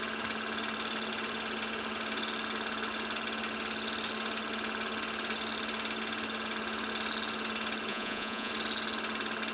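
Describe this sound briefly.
Film projector running while an old silent home movie plays: a steady motor hum with an even mechanical rattle from the film advancing.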